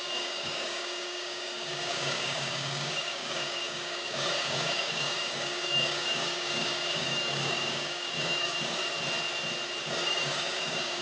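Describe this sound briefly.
White electric hand mixer running steadily, its beaters whipping double cream in a glass bowl toward soft peaks.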